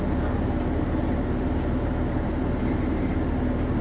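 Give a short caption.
Steady engine hum and rumble of a city bus, heard from inside the cabin.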